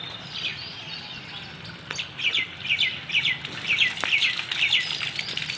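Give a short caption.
Birds chirping in short calls and quick runs, over water from a hose running and splashing onto a whole-house water filter cartridge as it is rinsed.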